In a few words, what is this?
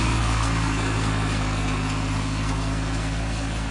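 tractor engine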